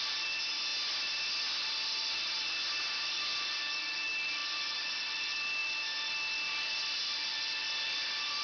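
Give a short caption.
Loud steady machinery noise, a constant hiss with several high steady whining tones running through it and no change or break.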